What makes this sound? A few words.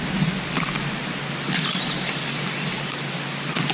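fishing tackle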